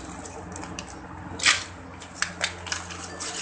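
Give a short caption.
Ice cubes and kitchenware being handled at a plastic blender jar: scattered light clicks and ticks.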